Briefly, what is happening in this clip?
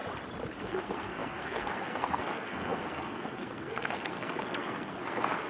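Small waves lapping and washing onto a sandy shore, a steady splashing wash that swells and eases irregularly.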